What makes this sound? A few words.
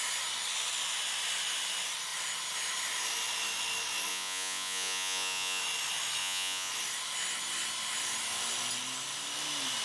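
rotary polisher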